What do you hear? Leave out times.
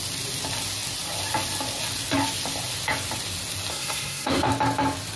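Chopped ginger and garlic sizzling in hot oil in a frying pan, stirred and scraped with a wooden spatula.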